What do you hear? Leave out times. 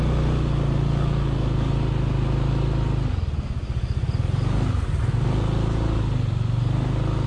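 Motor vehicle engine running steadily and loudly under load close to the microphone.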